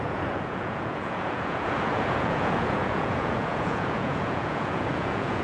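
Steady rush of sea surf and wind, swelling slightly a couple of seconds in.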